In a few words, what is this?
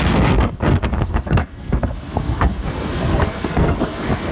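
wind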